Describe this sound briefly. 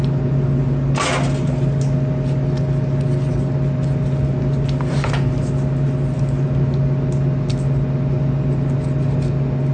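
Scattered clinks and knocks of a knife and kitchen utensils against a cutting board and dishes while a whole chicken is butchered, over a steady low hum.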